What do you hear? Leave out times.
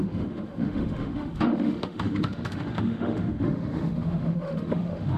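Steady low rumble aboard a fishing boat.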